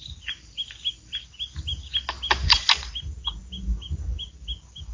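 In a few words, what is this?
bird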